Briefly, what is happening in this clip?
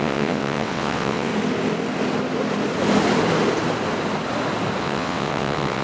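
Steady city street traffic noise at a busy road junction: a continuous wash of engines and tyres.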